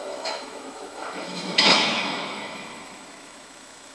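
A door clicks about half a second in, then shuts with a bang a little before the middle. The bang echoes for about a second.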